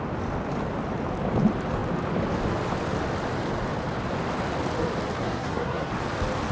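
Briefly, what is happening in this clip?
Outdoor riverside city ambience: a steady wash of engine and traffic noise.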